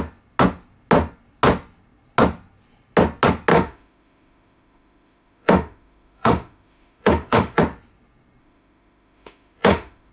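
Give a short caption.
Bass drum mallets striking a drum in the rhythm of a drum-corps bass part: short, sharp, dry knocks, with single strokes and quick runs of two or three separated by rests.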